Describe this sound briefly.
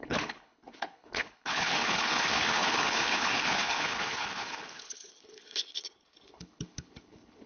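Pieces of baked honey-cake layer cracking and clattering as they are dropped into a plastic food-processor bowl, with clicks of the bowl and lid.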